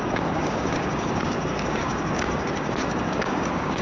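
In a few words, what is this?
footsteps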